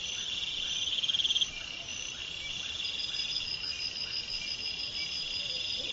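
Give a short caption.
Night chorus of insects.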